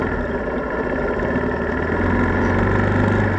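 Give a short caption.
ATV engine running as the quad rides along a snowy trail.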